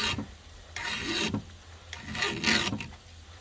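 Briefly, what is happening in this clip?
Flat file rasping back and forth across a chainsaw chain's raker (depth gauge) through a depth-gauge guide, lowering the rakers.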